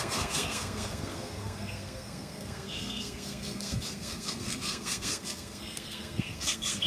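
A large chef's knife slicing raw beef into thin strips on a wooden cutting board. The blade scrapes and taps the board in repeated strokes, coming in bursts with short pauses between them.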